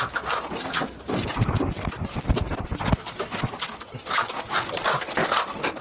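Steel plastering trowels spreading thick decorative plaster over a wall, in quick, irregular scraping strokes, with some dull low knocks around the middle.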